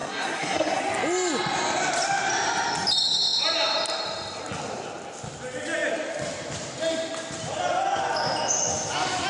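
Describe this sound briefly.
Basketball bouncing on a hardwood gym floor during a game, with players' shouts echoing in the large hall.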